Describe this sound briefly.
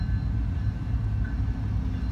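Freight train rumbling steadily at a grade crossing.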